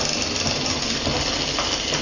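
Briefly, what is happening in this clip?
OO gauge model locomotive running on the track: a faint, steady whir from its small motor and wheels.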